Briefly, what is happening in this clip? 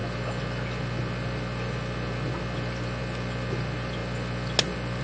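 Irregular small clicks of a lock pick and tension wrench working the pin stack of a Master Lock 4160 V-line 60 mm brass padlock, a few of them sharper, over a steady low hum.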